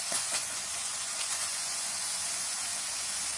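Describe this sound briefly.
Beef, water mimosa and dried chilies sizzling in a hot wok, stirred with a spatula that scrapes and clicks against the pan.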